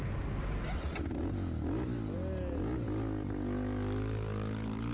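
Motorcycle engines revving a few times, then pulling away with the pitch rising steadily.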